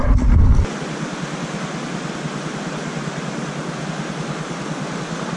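A few loud knocks and rustles of handling in the first second, then a steady, even hiss of running stream water.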